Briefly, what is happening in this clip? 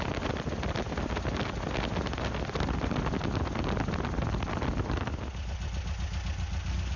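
Tuned 2007cc air-cooled flat-four engine of a VW Beetle 1303S running under way, its pitch climbing as the car accelerates.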